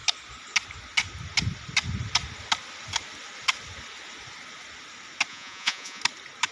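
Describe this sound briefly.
Tilapia feeding at the pond surface on termites: a run of sharp, irregular pops and smacks as the fish snap them from the water.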